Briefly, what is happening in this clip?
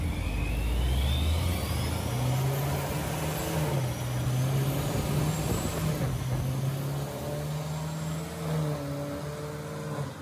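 Supercharged, headered C7 Corvette Stingray's 6.2-litre V8 running on a chassis dyno, driving the rollers at a steady low speed.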